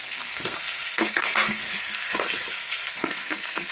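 Diced potatoes and vegetables sizzling in oil in a steel kadai, with a steel spatula scraping and clinking against the pan as they are stirred. The clatter is loudest about a second in.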